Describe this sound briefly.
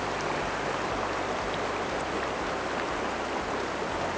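Fast river rapids rushing over rocks: a steady, even wash of water.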